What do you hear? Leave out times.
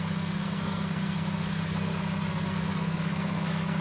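John Deere 8530's 9.0-litre six-cylinder diesel working under load as it pulls a seed drill, a steady deep drone.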